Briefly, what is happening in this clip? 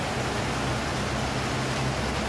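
Heavy rain falling steadily, an even, dense hiss.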